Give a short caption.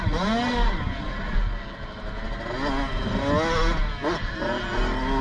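Kawasaki KX65 single-cylinder two-stroke dirt-bike engine heard from on the bike, revving hard. Its pitch climbs and falls over and over as the throttle is opened and shut.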